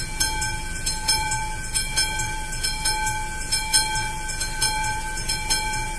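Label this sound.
crossing bell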